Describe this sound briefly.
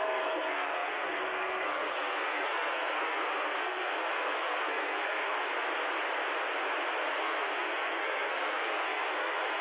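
Steady static hiss from a CB radio's speaker, level and unbroken.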